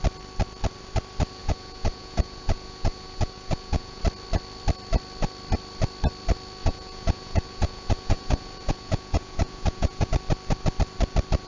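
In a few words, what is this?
electrical hum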